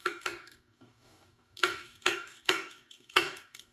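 Sharp metallic knocks and clanks from a breaker bar on a 19 mm socket being jerked against a stuck Honda crankshaft pulley bolt. The bolt does not break loose. There are three lighter knocks at first, then four louder ones about half a second apart.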